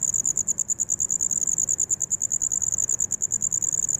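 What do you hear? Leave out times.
Crickets trilling in a loud, steady, high-pitched chorus.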